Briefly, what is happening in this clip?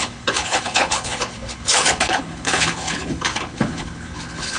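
Scissors cutting through a styrofoam plate: a string of irregular crunching, scraping snips.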